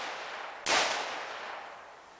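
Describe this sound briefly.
Four gunshots, each with a long echoing decay.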